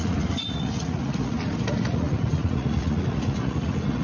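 A loud, steady low rumble of background noise, with a few light clicks and scrapes of puffed rice being stirred by hand in a steel bowl.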